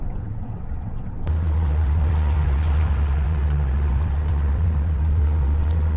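Outboard motor of a small open boat running with a steady low drone, which starts abruptly about one and a half seconds in; before that, quieter sea and wind noise.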